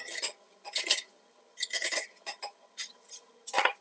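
A spoon scraping and knocking against glass bowls as mashed potato is scooped up and dropped onto the filling in a glass oven dish: a string of irregular clinks and taps, the two loudest about three and a half seconds in.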